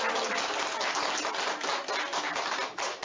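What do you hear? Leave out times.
Audience applauding, many hands clapping at once.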